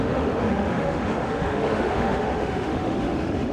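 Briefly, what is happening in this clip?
A freight train of tank wagons, hauled by an SBB Cargo Re 484 electric locomotive, passes at close range.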